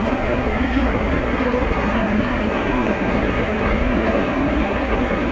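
Freight train of tank wagons passing, a steady rumble of wheels on the rails.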